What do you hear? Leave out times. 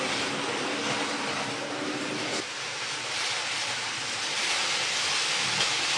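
Märklin HO model trains running on three-rail metal M track: a steady rolling rattle of small wheels on the rails with a faint motor hum.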